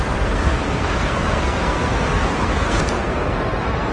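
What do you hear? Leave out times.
Steady rush of flowing stream water close to the microphone.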